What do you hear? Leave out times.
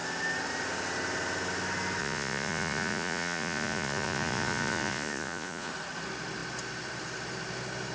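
Tuned Land Rover Defender Td5 five-cylinder turbodiesel running under way, with a steady high turbo whistle over the engine note.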